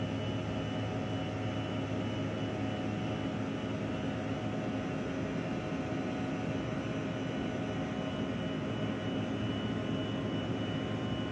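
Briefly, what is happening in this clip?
Airliner engine noise heard from inside the cabin during the climb after takeoff.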